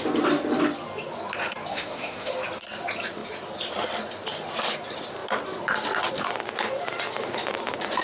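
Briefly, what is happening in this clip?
A spoon scraping and clinking against plates and plastic food containers as food is dished out.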